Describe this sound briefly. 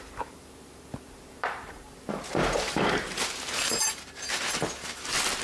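Clear plastic bag crinkling and rustling in three main bursts, with scattered light clicks and knocks, as the packaging is pulled off a trimmer shaft.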